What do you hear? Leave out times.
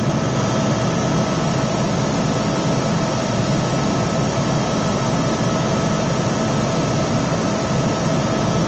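Helicopter cabin noise in flight: a loud, steady drone of turbine engine and rotor with a constant whine on top.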